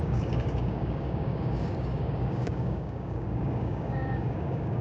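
Steady low rumble of a car driving at road speed on asphalt, heard from inside the cabin: engine, tyre and road noise.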